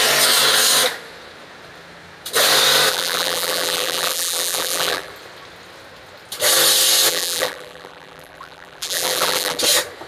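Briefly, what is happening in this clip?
Portable pressure washer running in four bursts as the spray-gun trigger is squeezed and released, a steady motor hum under the hiss of the water jet washing the coil of a split air conditioner's indoor unit.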